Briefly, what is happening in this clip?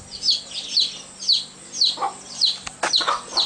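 Domestic chickens clucking and chirping.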